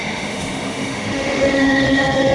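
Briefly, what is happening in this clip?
Electric multiple unit passing along the platform with steady rolling wheel-on-rail noise.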